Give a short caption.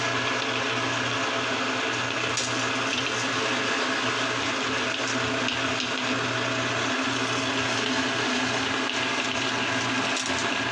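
Motor-driven aluminium meat grinder running steadily, its auger crunching hard mango candies into crumbs, over a constant motor hum.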